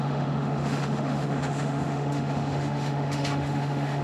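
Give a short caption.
Steady low hum of the International Space Station's cabin ventilation fans and equipment, with a few faint clicks.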